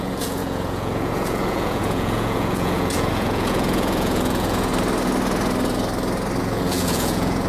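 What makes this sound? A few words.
riding mower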